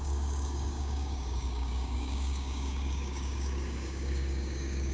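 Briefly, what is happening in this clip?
Diesel engine of heavy road-construction machinery running steadily with a deep hum, growing gradually louder.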